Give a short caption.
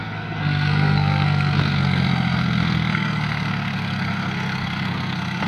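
Diesel tractor engine running steadily under load as the tractor, on cage wheels, puddles a flooded paddy field. Its note wavers slightly, and it grows gradually louder as the tractor comes closer.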